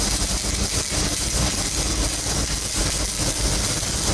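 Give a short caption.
Electric arc welding: the arc crackles and sizzles steadily, with a low hum underneath.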